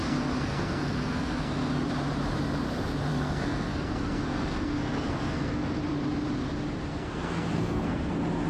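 Speed ferry running at speed: a steady engine drone under the loud rush of water spray along the hull and wind. The engine note steps slightly higher about seven seconds in.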